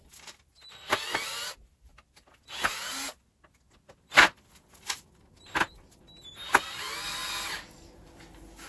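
Cordless drill-driver working the screws of a wooden loom frame to take it apart, its motor running in three short bursts that rise in pitch as it spins up. A few sharp clicks come between the bursts.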